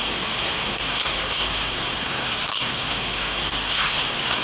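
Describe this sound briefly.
Small scissors snipping a slip of stamped card in a dozen or so short, faint snips at an uneven pace, cutting closely round small letters.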